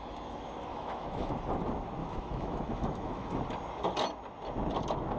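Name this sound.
tow truck engine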